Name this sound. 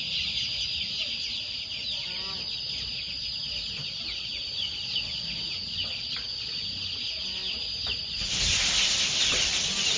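chicks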